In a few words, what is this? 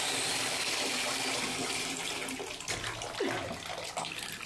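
water splashing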